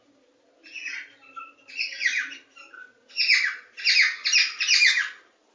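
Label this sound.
cockatiel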